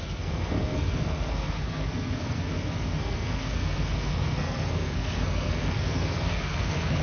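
A boat's engine running with a steady low rumble, under a constant rush of wind and choppy water.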